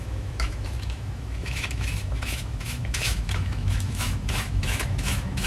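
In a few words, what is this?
brush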